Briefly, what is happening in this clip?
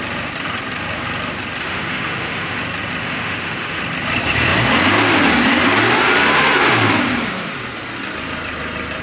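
Suzuki Katana (Jimny) four-cylinder petrol engine idling steadily while its distributor and plug leads are worked on to set the ignition timing after a timing belt change.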